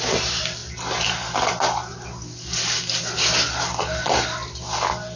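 A hairbrush swishing through long hair in a few separate strokes, the loudest near the end.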